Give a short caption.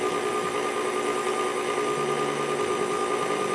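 Electric stand mixer motor running steadily, kneading flour into dough with its dough hook, an even hum with a constant whine.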